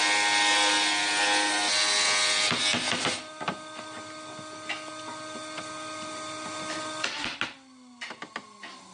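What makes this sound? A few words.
hammer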